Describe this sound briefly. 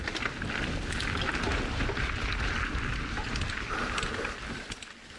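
Mountain bike ridden fast down a dirt singletrack: wind buffeting the bike-mounted camera's microphone along with tyre rumble, and many sharp clicks and rattles from the bike over the rough trail.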